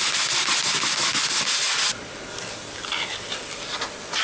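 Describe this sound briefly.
A small bamboo baren rubbed in fast, even strokes over the back of paper laid on an inked rubber printing block, pressing the print.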